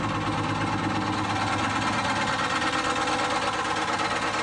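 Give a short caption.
Detroit Diesel 71-series two-stroke diesel engine running steadily, with a fast, even beat. It has a new injector in a cylinder that had not been firing, but it still smokes, and the owner suspects a bad valve on that cylinder.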